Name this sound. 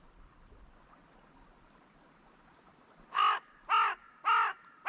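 crow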